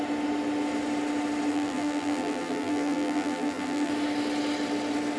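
Car head unit's AM radio tuned to 522 kHz giving steady static hiss with a constant low hum, no station coming through.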